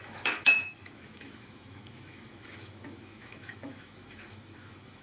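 A spoon knocking and scraping against a metal saucepan while stirring custard. A few sharp clinks come about half a second in, the loudest ringing briefly, followed by faint ticks and scrapes.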